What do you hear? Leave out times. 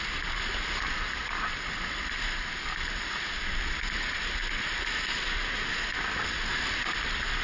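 Whitewater rapids rushing steadily around an inflatable raft.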